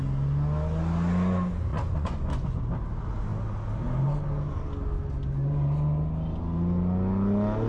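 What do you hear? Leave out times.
BMW G80 M3's twin-turbo inline-six, heard from inside the cabin, accelerating through the gears: the engine note climbs and drops back at each upshift.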